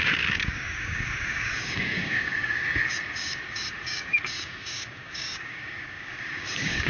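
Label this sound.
wind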